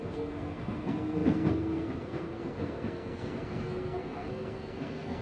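Keio Series 5000 electric train running, heard from inside the car: a motor whine slowly rising in pitch over the rumble of the wheels on the rails, with a few track clicks about one and a half seconds in.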